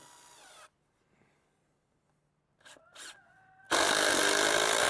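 Handheld electric power saw: a short run of the motor with its pitch sliding, then it spins up again and cuts through a wooden 2x4 for about two seconds, loud, stopping abruptly near the end.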